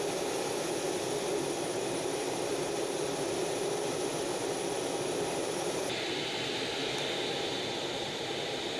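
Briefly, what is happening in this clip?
Steady rushing drone of jet engines heard from inside an aircraft in flight.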